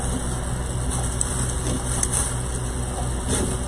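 Room tone: a steady low hum with a few faint, soft rustles.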